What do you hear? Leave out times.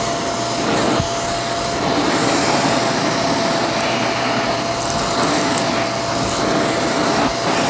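Shark vacuum cleaner running over carpet: a steady motor and airflow rush with a thin steady whine.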